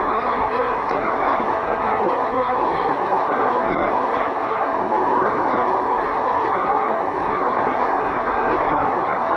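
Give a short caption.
Creek water flowing steadily over a shallow riffle.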